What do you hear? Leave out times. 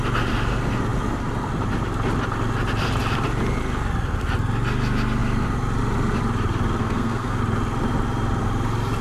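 Bajaj Dominar 400's single-cylinder engine running steadily while the motorcycle is ridden over a rough, broken road, its note rising and falling a few times with the throttle.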